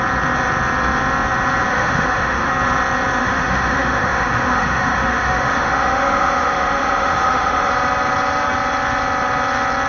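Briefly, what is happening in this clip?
Scout X4 quadcopter's electric motors and propellers whining steadily in flight, as picked up by its own onboard camera, over a low rushing underneath.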